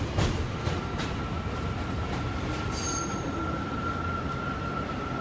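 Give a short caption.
New York City Subway Q train running past on the platform track.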